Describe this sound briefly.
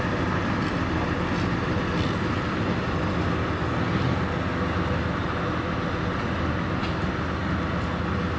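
A DR1A diesel multiple unit, two sets coupled, rolling past with a steady rumble of engines and wheels on the track. Occasional clicks of wheels over rail joints come through.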